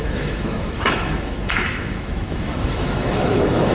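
A snooker shot: two sharp clicks about two-thirds of a second apart, the cue tip striking the cue ball and then the cue ball hitting an object ball. The second click is the louder, over the quiet hush of the hall.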